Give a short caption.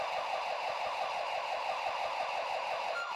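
Burglar alarm siren sounding loudly as a rapid warbling series of falling sweeps.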